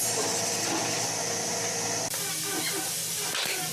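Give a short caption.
Pneumatic nail gun firing nails into wooden door-frame trim.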